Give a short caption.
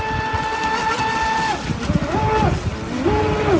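Thunder Tiger Olympian brushless electric RC speedboat running on the water, its motor whining at a steady pitch.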